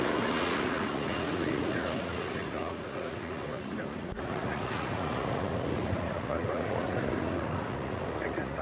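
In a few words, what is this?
jet engine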